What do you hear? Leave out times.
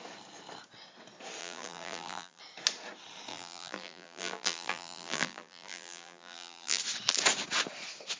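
Wooden toy trains and track clicking and clattering as they are handled and pushed around a wooden train table, with a child's breathy, growly mouth noises in between.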